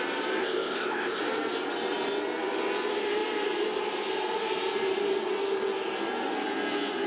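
Small winged open-wheel race cars running laps on a dirt oval, their engines held at high revs. The engine notes overlap in a steady, high-pitched drone that wavers slightly as the cars pass through the turns.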